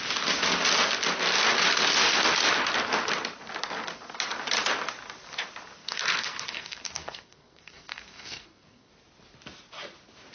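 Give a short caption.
Thick plastic protective film being peeled back from a sticky diamond painting canvas, crinkling and crackling in uneven stretches.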